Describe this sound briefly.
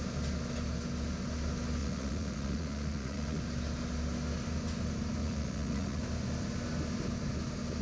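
Vibratory pile hammer running, shaking a concrete sheet pile down into the ground.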